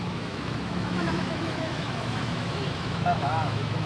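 Steady street ambience: continuous traffic noise with a low hum, and faint voices in the background.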